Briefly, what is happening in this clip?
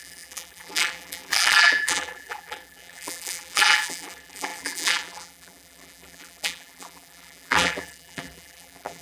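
Folding metal miter saw stand being unfolded and set up: a series of sharp metal clanks, about eight loud ones spread out with quieter clicks between, several ringing briefly.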